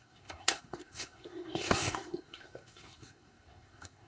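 Close-up eating sounds: a few sharp clicks of a spoon against a small plastic food container and wet mouth noises, with one louder rustling sound about two seconds in.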